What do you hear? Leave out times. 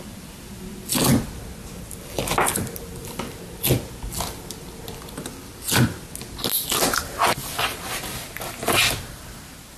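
Thick peppermint bark boba slime being poked and pressed by fingers.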